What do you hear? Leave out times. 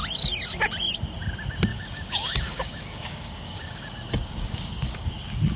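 Hands scraping, rubbing and patting wet mud over thin bamboo slats on a mud roof.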